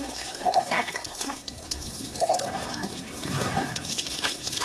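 Water from a garden hose splashing and dripping onto a wet dog and a wooden table, with a few short animal calls over it.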